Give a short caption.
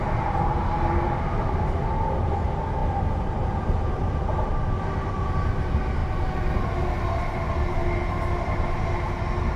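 Interior of a Class 376 Electrostar electric multiple unit running at speed: a steady low rumble of wheels on track with a whine of several steady tones from the traction equipment.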